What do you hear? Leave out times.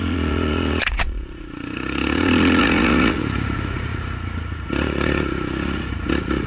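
Honda TRX450R quad's single-cylinder four-stroke engine under way on a dirt trail, the revs climbing and dropping off again and again as it is ridden.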